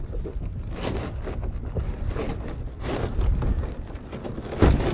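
Rustling, scraping and light knocks of objects being handled, with a sharper knock near the end.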